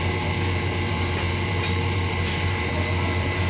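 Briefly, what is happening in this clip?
Steady, even drone of the hydraulic power pack driving the tank-lifting jacks, with a strong low hum and a few light clicks.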